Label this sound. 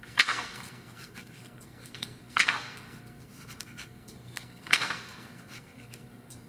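page turning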